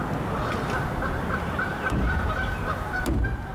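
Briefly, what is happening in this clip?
Poultry calling.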